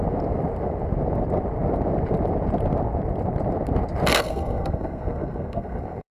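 Ford Ranger 2.2 TDCi pickup driving on a gravel track, heard from a camera mounted outside on its flank: heavy wind buffeting on the microphone over tyre and road noise, with a brief sharp hiss about four seconds in. The sound cuts off suddenly near the end.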